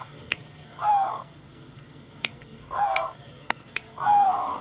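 Caged zebra dove (perkutut) cooing: three short coo phrases about a second or two apart, with sharp clicks scattered between them.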